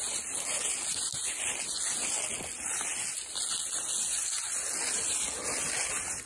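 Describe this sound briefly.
Footsteps crunching and rustling through dry fallen leaves and brush, one step after another.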